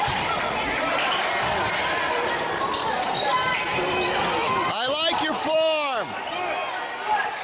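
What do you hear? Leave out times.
Basketball bouncing on a hardwood gym court during play, under the steady din of spectators calling out.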